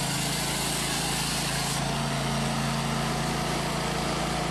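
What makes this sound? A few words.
engine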